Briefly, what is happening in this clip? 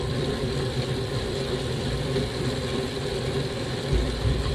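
Steady wind and road rumble picked up by a bicycle-mounted camera while the bike is ridden uphill, with a couple of brief low thumps from bumps in the road.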